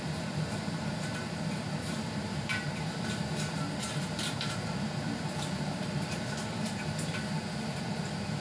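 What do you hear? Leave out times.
Razor blade scraping dried PVA bonding material off the glass face of a 25AP22 colour picture tube, giving scattered sharp clicks and ticks of the blade on the glass over a steady low hum.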